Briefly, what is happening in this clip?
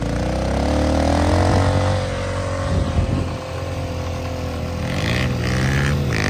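A 200 cc dirt bike's engine under way, its note rising and falling again and again as the rider accelerates and shifts.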